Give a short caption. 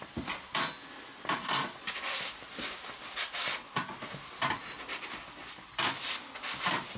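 Scattered light clicks and knocks of metal being handled at the side of a small sheet-metal tabletop pizza oven as the oven-mitted hand works its solid-fuel holder.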